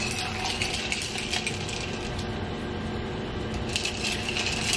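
Matcha being mixed in a glass jar: a steady rattling with many small clinks of a utensil against the glass, louder in the second half and stopping suddenly at the end.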